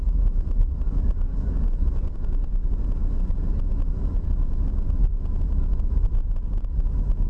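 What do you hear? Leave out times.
Steady low rumble of road and engine noise heard from inside a moving vehicle, with a faint steady high tone throughout.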